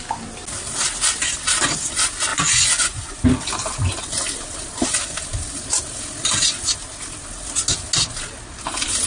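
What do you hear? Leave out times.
A kitchen knife chopping onion against a cutting board.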